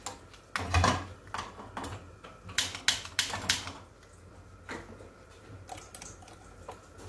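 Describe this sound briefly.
A run of sharp clicks at a gas stove, a long utility lighter clicked over and over to light a burner, mixed with a few heavier knocks and thuds from handling pans and utensils.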